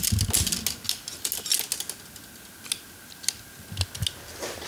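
A dome tent being put up: a quick run of sharp clicks and light rattles from the tent poles being handled and fitted together, thinning to a few scattered clicks after about two seconds.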